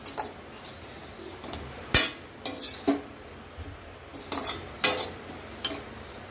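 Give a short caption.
A metal spatula scrapes and clinks irregularly against a metal kadhai as roasted ground coriander is stirred and scooped out.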